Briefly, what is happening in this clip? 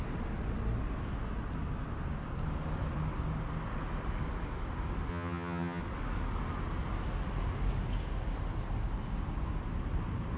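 Road traffic on a city street: motor vehicles passing in a steady rush of noise.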